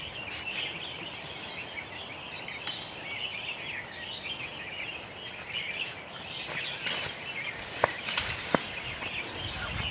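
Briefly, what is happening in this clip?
Forest ambience: a continuous high-pitched chatter of birds.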